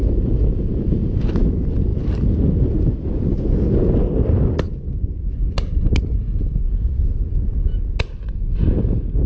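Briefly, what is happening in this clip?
Wind buffeting an action-camera microphone: a loud, steady low rumble.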